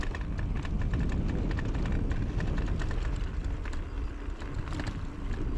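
Bicycle rolling along a rough chalk-and-gravel track: wind rumbling on the microphone, with tyre crunch and a steady scatter of small rattling clicks from the bike.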